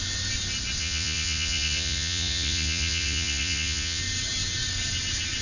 Paper Dome, 桃米里 Nantou County - Walk along the path
Walk along the path, Brook, Cicada sounds
Puli Township, 桃米巷52-12號, June 2015